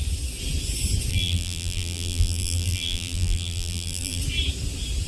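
Summer forest insect chorus: a steady high buzz that swells and fades in pulses, with a short chirp repeating about every second and a half. A low rumble runs underneath.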